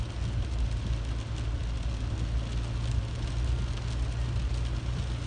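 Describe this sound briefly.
Car cabin noise while driving on a wet highway in rain: a steady low engine and road drone with a hiss of rain and wet tyres.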